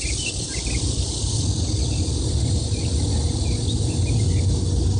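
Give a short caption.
Outdoor ambience: a steady low rumble with a high hiss, and many short scattered bird chirps.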